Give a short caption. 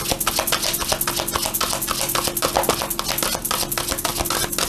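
A deck of oracle cards being shuffled by hand, overhand, as a rapid, uneven patter of cards slapping and sliding against each other. A steady low hum sits underneath.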